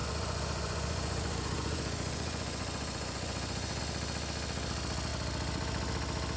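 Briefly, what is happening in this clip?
Deutz F2L410 two-cylinder air-cooled diesel engine running steadily on a test stand.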